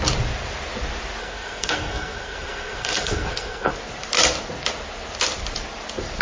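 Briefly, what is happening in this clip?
Irregular sharp knocks and clicks.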